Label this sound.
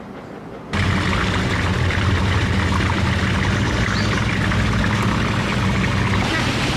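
waterfall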